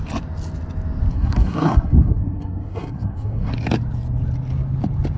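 Fillet knife working along a striped bass on a plastic cutting board: scattered scrapes, clicks and knocks of the blade and fish against the board, with a heavier thump about one and a half seconds in. A faint low hum runs underneath from about halfway.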